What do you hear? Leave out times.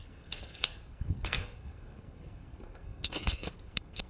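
Handling noise from tools and parts being moved by hand.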